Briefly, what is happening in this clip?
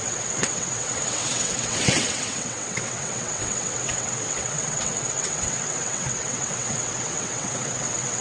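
Steady high-pitched insect chirring over a background hiss.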